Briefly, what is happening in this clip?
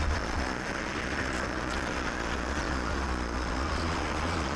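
Seaside outdoor ambience: a low wind rumble on the microphone over a steady hiss of water.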